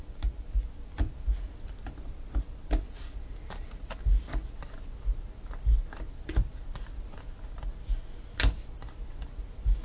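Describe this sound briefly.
A stack of 2016 Panini Unparalleled football trading cards being flipped through and slid card by card in the hands, giving irregular light clicks and taps of card edges, with a few soft low bumps.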